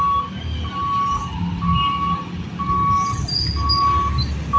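Electric level-crossing gate warning beeper sounding evenly, about one half-second beep a second, as the lifting barrier goes up, over the low running of motorcycle and scooter engines waiting at the gate.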